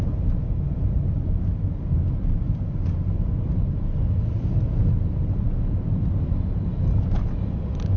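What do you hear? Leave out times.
Steady low road and engine rumble of a moving car, heard from inside the cabin, with a couple of brief faint clicks.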